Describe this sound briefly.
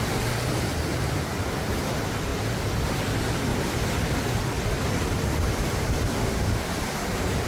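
Sea surf breaking against columnar basalt rocks: a continuous rushing wash with a few louder surges, and wind rumbling on the microphone.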